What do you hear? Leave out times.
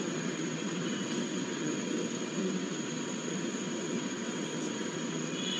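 Steady, even background noise of a large hall, a rushing hiss with a faint steady tone over it and no distinct events.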